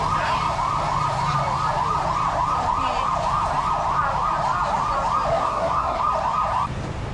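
Emergency vehicle siren in its fast yelp pattern, rising and falling about three times a second, cutting off suddenly about six and a half seconds in, over the steady low rumble of street traffic.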